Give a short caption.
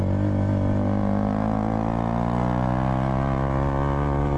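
Honda CBR motorcycle engine running under way.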